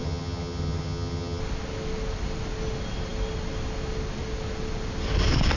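A tuning fork ringing with a single steady pure tone that slowly fades out about five seconds in. Near the end comes a short stretch of rustling and tapping as tarot cards are handled.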